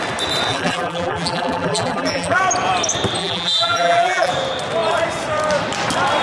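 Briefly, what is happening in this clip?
Volleyball tournament hall ambience: a steady hubbub of many overlapping voices from players and spectators, with repeated thuds of volleyballs being struck and bounced. Short high whistle blasts sound several times, echoing around the large hall.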